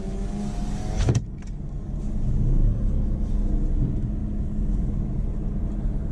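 Car creeping along at low speed, heard from inside the cabin: a steady low engine and road rumble. Early on an electric window motor whines for about a second and a half and stops with a clunk, after which the rumble grows a little louder through the open window.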